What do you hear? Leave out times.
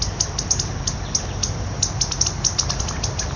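Indigo buntings singing in short high chirping phrases over a continuous high, rapidly pulsing insect trill, with a steady low rumble underneath.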